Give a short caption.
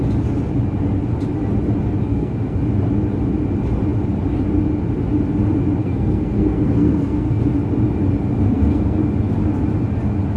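MTR Kwun Tong Line metro train running, heard from inside the carriage: a steady rumble with a faint, thin motor whine that holds throughout.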